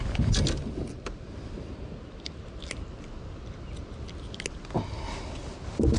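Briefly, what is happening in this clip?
Small clicks and knocks of a fish being unhooked with pliers.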